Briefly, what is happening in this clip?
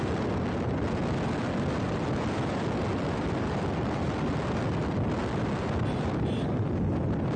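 Wind rushing hard over a phone microphone on a moving motorcycle, a loud steady roar mixed with engine and road noise.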